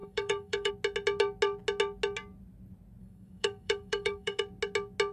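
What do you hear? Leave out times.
Added backing track of rapid, evenly repeated metallic strikes on one bell-like pitch, like a cowbell, with two short breaks.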